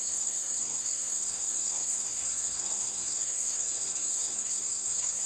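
Insects trilling in a steady, continuous, high-pitched chorus, with a fainter insect pulsing about three times a second beneath it.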